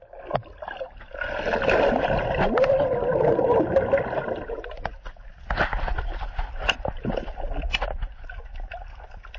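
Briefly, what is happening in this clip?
Water gurgling and sloshing around a camera held at and just under the surface, with scattered sharp clicks and splashes.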